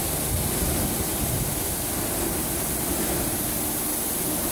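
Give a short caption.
Automatic carpet washing machine running, its rotating disc brushes scrubbing a wet carpet.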